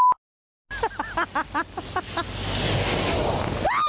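A short, loud censor bleep cuts to silence. Then comes a run of short shrieks from a woman, then the rush of water as a car drives through a flooded road and drenches her, and a rising scream near the end.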